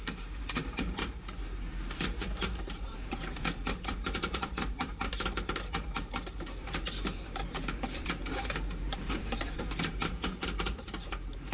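Metal spatula chopping and scraping ice cream mix on a frozen steel cold plate: a fast, uneven run of sharp clacks, several a second, over a steady low hum.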